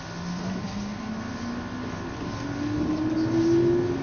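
Electric train's traction motors whining, one tone rising steadily in pitch as the train speeds up, over a low rumble.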